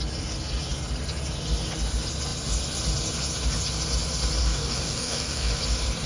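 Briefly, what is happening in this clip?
Sea scallops searing in hot butter in a cast-iron skillet: a steady sizzle.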